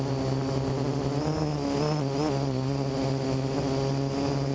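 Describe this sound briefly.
Parrot AR.Drone quadcopter's motors and propellers whining steadily right next to the on-board camera.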